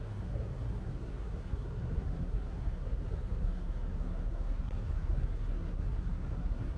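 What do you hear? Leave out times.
Steady low rumble of a tour catamaran's engine, heard from inside the passenger cabin.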